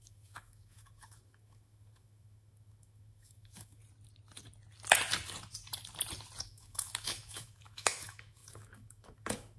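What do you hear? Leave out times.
Homemade slime being squeezed, stretched and pressed by hand, giving wet crackling and popping in bursts.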